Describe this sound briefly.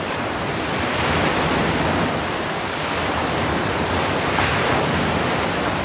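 Atlantic surf breaking on the shore.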